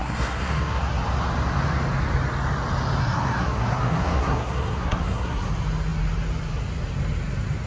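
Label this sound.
vehicle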